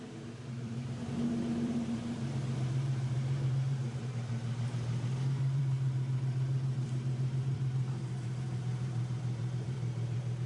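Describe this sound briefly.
Hyundai Genesis Coupe 3.8's V6 engine running at low speed while the car is driven out of the garage.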